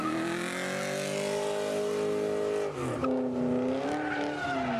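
Car engine revving hard while the tyres spin and squeal in a burnout. The engine note climbs steadily for about three seconds, drops sharply, then rises and falls as the throttle is worked.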